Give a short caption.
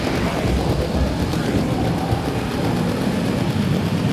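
LEGO 9V train running on plastic track: the motor and wheels give a steady low rumble and rattle.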